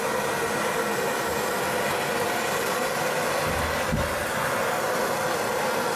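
Handheld propane torch burning with a steady hiss as it is swept over a freshly poured epoxy tabletop to pop surface bubbles, cutting off suddenly near the end. A light knock about three and a half seconds in.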